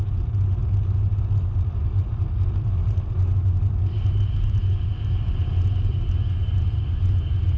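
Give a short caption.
Steady low rumble of wind on the microphone and tyre noise while riding a bicycle.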